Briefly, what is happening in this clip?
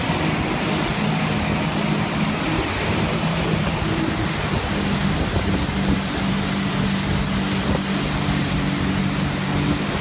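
Motorboat engine running at speed, a steady low hum, under the loud rush of the churning wake and wind on the microphone.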